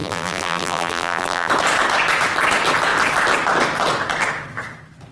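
Small audience applauding in an auditorium, building about half a second in and fading out near the end.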